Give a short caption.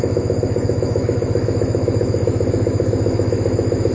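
A steady, even drone with a low pitched hum, like an engine or motor running, under two steady high-pitched tones.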